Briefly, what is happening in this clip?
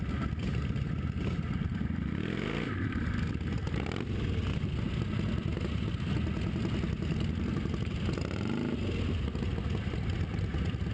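Motorcycle engines running at low speed in a slow-moving group ride.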